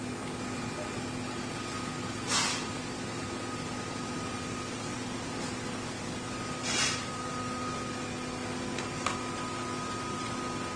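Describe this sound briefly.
Steady hum of tyre-retreading workshop machinery.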